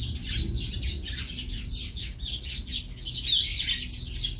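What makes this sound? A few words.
songbird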